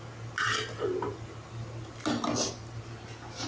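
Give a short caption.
A ladle scraping and clinking against a frying pan as a sauce is stirred.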